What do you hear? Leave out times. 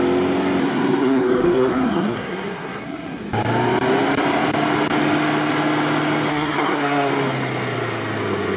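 UAZ Patriot's engine revving up and down again and again as the SUV, stuck in deep mud, tries to work itself free.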